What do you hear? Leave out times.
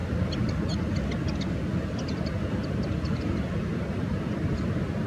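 Steady low wind-like rumble.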